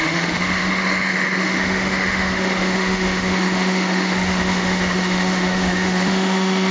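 Electric countertop blender motor running at full speed, grinding chilies, shallots, garlic, candlenuts and coriander seeds into a smooth spice paste. It spins up at once, holds a steady loud hum, and winds down with a falling pitch near the end.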